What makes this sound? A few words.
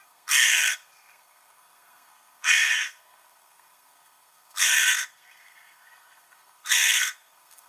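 crow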